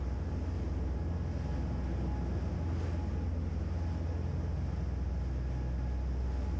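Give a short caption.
Sportfishing boat running at speed: a steady low drone from its engines under the rush of the churning wake, with wind buffeting the microphone and a faint steady whine.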